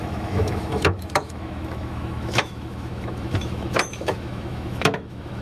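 Tow truck engine running steadily with a low drone, with a handful of sharp clicks and knocks scattered through.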